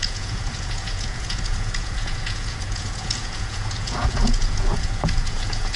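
Underwater reef ambience: a steady crackle of fine clicks, typical of snapping shrimp on rocky seabed, over a low rumble of water noise. A few louder knocks come about three and a half to five seconds in.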